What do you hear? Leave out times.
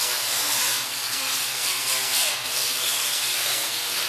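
Handheld power grinder sanding over the steel of a scrap-metal sculpture: a steady abrasive hiss, with the motor's hum wavering up and down in pitch as the tool is pressed and eased against the metal.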